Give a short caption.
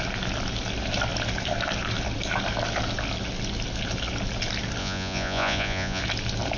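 Silicone spatula stirring hot peanut brittle candy syrup, peanuts and melting butter in a glass bowl: irregular soft scrapes and taps against the glass over a steady low hiss and hum.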